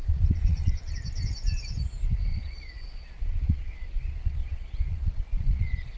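Wind buffeting the microphone in uneven low gusts, with songbirds singing over it: a fast high trill about half a second in, a short high whistle after it, and scattered chirps.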